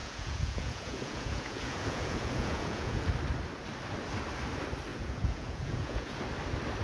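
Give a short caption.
Wind buffeting the microphone with a heavy, uneven rumble, over the wash of surf breaking on a beach.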